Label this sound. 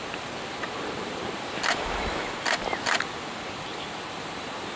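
raven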